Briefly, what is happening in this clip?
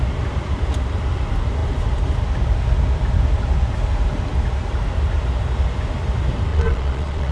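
Car driving on the road, a steady low engine and road rumble as heard from inside the cabin.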